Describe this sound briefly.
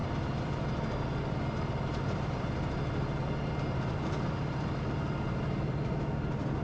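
Steyr 9094 tractor's diesel engine running steadily while working a Trioliet feed mixer wagon.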